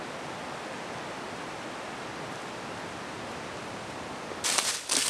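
Steady rushing of a flowing creek. Near the end, louder crunching footsteps and rustling through dry grass and scrub.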